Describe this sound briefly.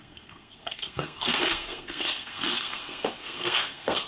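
A person biting into a piece of pizza and chewing it with the mouth close to the microphone.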